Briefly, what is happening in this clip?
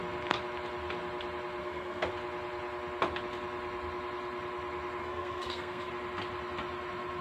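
Fluorescent tube light fixture giving a steady electrical hum made of several held tones.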